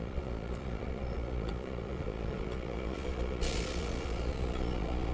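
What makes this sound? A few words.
road traffic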